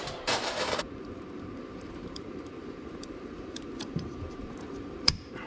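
A welder crackles briefly as a bead is laid onto a broken head bolt stub in the cylinder head, then pliers clink and scrape on the welded stub as it is worked to extract the bolt, with one sharp metallic click about five seconds in.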